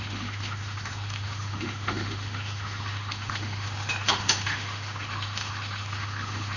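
A thick curry sauce of beef, cabbage and potatoes simmering in a pan, bubbling and popping, with a few sharper pops about four seconds in. A low steady hum runs underneath.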